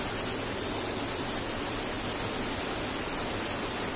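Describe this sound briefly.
Shallow mountain stream rushing over rocks: a loud, steady rush of water.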